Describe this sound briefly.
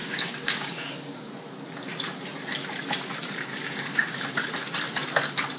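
Sprite lemon-lime soda poured from a 2-liter plastic bottle into a plastic punch bowl: a steady stream splashing into the bowl and fizzing, with many small crackles from the bubbles.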